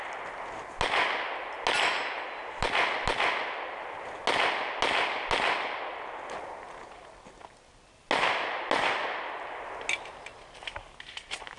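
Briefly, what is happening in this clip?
Pistol fired in quick pairs, about eleven shots, each with a ringing echo that fades away.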